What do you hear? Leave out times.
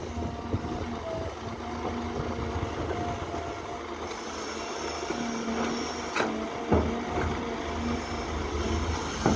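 Caterpillar hydraulic excavator working: its diesel engine and hydraulics run steadily, with sharp knocks as the bucket digs wet soil and dumps it into a dump truck's steel bed.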